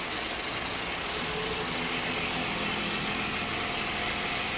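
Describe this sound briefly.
A 1994 5,000-gallon jet fuel truck's engine idling steadily.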